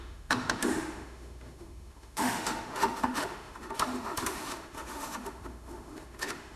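Hands handling the copper brake lines and their metal fittings at a brake master cylinder, making light clicks and rattling. There are a couple of clicks in the first second, a stretch of busier rattling from about two and a half to five seconds in, and one more click near the end.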